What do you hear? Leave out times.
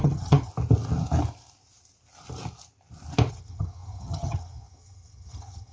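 Wooden spatula stirring and working thick potato-and-oat fufu dough in a nonstick saucepan.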